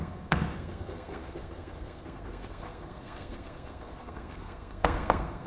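Chalk writing on a blackboard, with a few sharp taps of the chalk against the board about half a second in and again three times near the end, and quiet scratching between.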